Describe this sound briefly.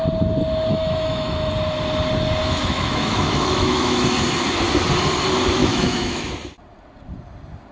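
Modern articulated low-floor tram passing close by: rumbling over the rails with a steady whine, which drops to lower tones as the tram goes past.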